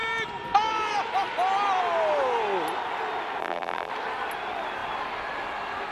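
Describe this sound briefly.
A football commentator's excited, drawn-out shouts greeting a goal.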